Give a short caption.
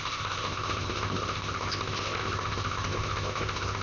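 Diesel engine idling steadily.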